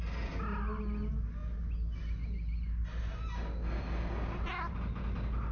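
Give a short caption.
Animal calls.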